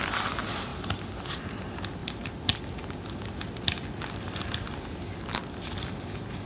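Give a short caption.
LED face mask handled close to the microphone: faint, continuous crinkling and scratching made up of many quick, light taps and clicks.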